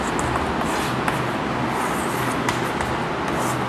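Chalk drawing on a blackboard: a few light taps and scratches over a steady hiss with a low hum.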